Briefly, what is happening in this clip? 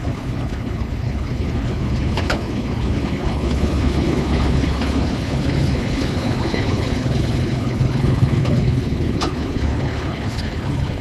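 Steady low rumble of street traffic, swelling and fading as vehicles pass, with a few sharp clicks of a metal ladle against a stainless-steel pot.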